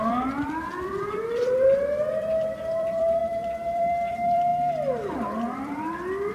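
Dutch civil-defence warning siren sounding its monthly test signal, wailing up and down: the pitch drops sharply right at the start, climbs back over a couple of seconds and holds, drops again about four and a half seconds in, then climbs once more near the end.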